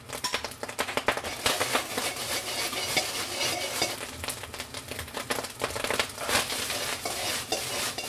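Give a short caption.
Fried rice sizzling hard in lard in a hot wok, stirred and tossed with a ladle that scrapes and clacks against the pan over and over.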